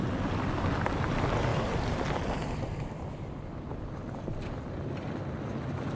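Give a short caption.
SUVs driving on a gravel dirt road.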